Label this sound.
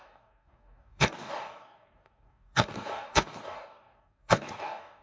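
pistol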